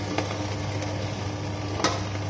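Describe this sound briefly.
Vertical slow juicer running with a steady low motor hum while its auger crushes carrots and celery fed into the hopper, giving irregular crunching and crackling with sharp cracks scattered through.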